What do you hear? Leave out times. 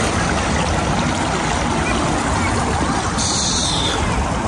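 River water flowing over a shallow, rippled stretch: a steady, even rush.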